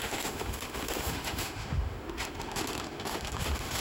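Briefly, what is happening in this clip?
Plastic and foil snack packets, including potato-chip bags, crinkling faintly as they are handled and set down.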